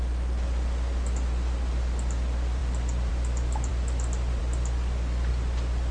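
Computer mouse button clicking: small, sharp double clicks (press and release), about ten of them, bunched together a few seconds in. Under them runs a steady low electrical hum.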